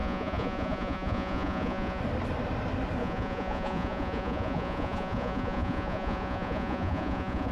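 Steady low rumbling drone of the coal-carrying bulk ship's engine and machinery as it moves slowly past, with a faint constant hum in it.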